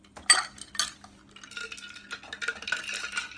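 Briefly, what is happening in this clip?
A milky drink poured from a glass pitcher into a drinking glass.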